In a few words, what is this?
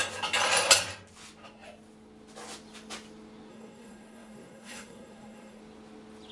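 arc welder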